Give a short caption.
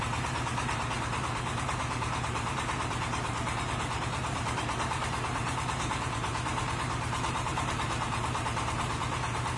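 Engine of a small twin-cylinder hydraulic water well drilling rig running steadily, with a fine rapid pulsing, as its hydraulic control valves are worked.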